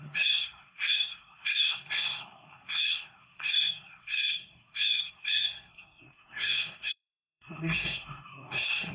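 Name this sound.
animal call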